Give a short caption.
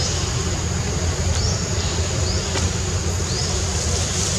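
Steady high-pitched insect buzz from the forest.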